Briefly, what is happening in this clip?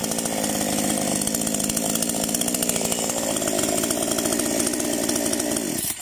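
Black Bull 58cc chainsaw's two-stroke engine running steadily.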